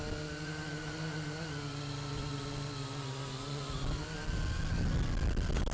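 FPV drone's electric motors and propellers whining loudly in fast, low flight, the pitch drifting with throttle and growing louder about three and a half seconds in. Near the end it crashes into a gravel road with a few sharp knocks.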